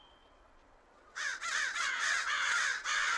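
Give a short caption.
A flock of crows cawing.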